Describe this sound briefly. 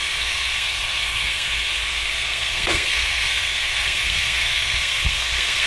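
Chicken pieces and onions sizzling steadily in hot oil in a metal pan.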